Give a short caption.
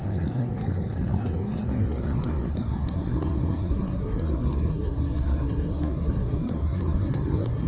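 Steady low rumble of outdoor background noise.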